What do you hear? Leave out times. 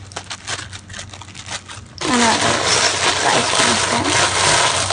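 Thin plastic packaging crinkling as squishy toys are handled and pulled out of their bags.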